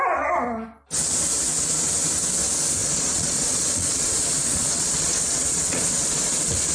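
A dog howling with a rising pitch, cut off sharply about a second in by the steady hiss of water running from a tap into a foam-filled bathtub.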